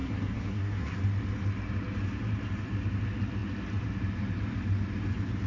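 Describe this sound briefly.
A steady low machine hum with an even pitched drone.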